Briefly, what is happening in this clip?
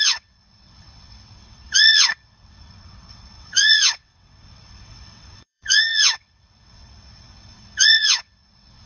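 Deer fawn bleating.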